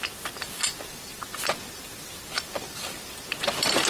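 Light clicks and knocks of a ball joint puller being handled and turned over in the hands: a sharper click at the start, a few single clicks about a second apart, and a denser rustling clatter near the end.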